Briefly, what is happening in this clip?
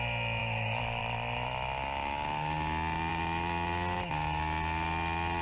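Yamaha YZ450F single-cylinder four-stroke engine at race pace, revving up through the gears with quick breaks at the upshifts.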